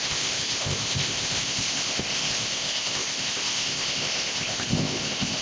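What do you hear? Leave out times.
Heavy rain pouring onto pavement and parked cars, a dense, steady hiss that holds at one level throughout.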